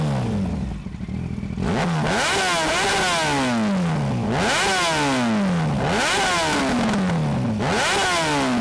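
Yamaha FZ1's inline-four engine through a LeoVince SBK exhaust, revved hard on the standing bike. A few short blips come first, then from about one and a half seconds in, five or so big revs, each climbing quickly and falling slowly back toward idle.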